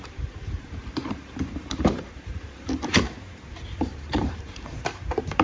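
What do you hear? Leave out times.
Hands opening a cardboard box and handling its flaps and packed contents: irregular cardboard scrapes, rustles and knocks.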